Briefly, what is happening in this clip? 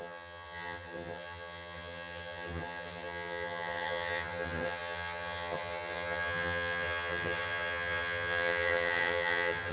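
Old Dremel rotary tool running as the spindle of a home-built CNC mill during a facing cut, a steady high whine.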